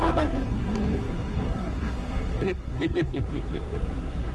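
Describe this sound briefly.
Steady wind rush and road noise on a motorcycle at cruising speed over a coarse chip-seal surface, with the BMW R1200RS's boxer-twin engine running underneath as a low rumble.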